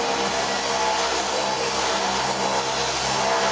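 Metro train running: a steady mechanical hum over an even rushing noise.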